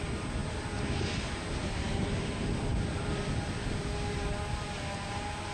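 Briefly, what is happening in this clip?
Heavy diesel farm machinery running: a steady engine drone over a low rumble, with a whine held on a few steady pitches.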